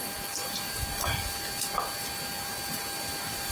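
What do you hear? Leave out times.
A spring roll frying in hot oil in a cast-iron skillet over a wood fire.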